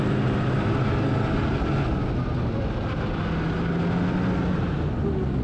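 Snowmobile engine running under way across the ice, heard from the rider's seat. Its pitch drops near the end as the sled slows.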